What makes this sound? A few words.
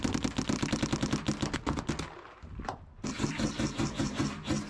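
paintball marker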